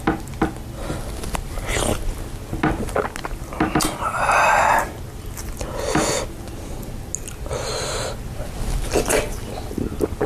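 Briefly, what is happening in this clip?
Close-up eating sounds of a person chewing sticky buckwheat dhido and pork trotter: steady wet chewing, lip smacks and small mouth clicks.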